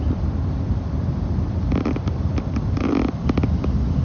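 Low, steady outdoor rumble, with a few brief rustles and clicks about halfway through and again shortly after.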